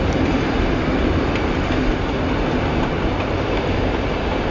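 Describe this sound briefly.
Diesel-hauled passenger train crossing a long steel bridge, a steady rumble with wheels clattering over the rails.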